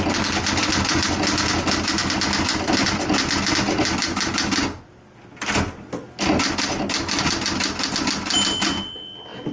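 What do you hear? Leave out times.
Fast, steady typing on a 1960 Olympia SG-1 standard manual typewriter: type bars striking the platen in quick succession.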